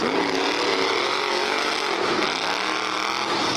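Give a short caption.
Mega truck engines revving on the mud-bog course, their pitch rising and falling over a constant high hiss.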